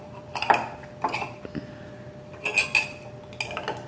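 A metal spoon scraping and clinking against the inside of a glass jar while scooping jelly: a handful of light, scattered clinks at uneven intervals.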